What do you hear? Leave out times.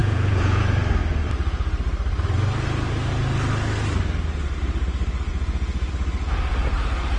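Rented motor scooter running as it is ridden along a road, with a steady low rumble of engine and road noise that swells and eases a couple of times.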